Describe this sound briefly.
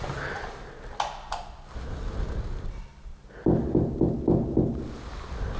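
Knuckles knocking on a wooden apartment door.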